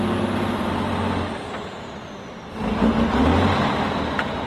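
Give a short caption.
Heavy 6x6 trial truck's diesel engine revving hard under load, its pitch rising and falling, with a thin high whistle that climbs and falls with the revs.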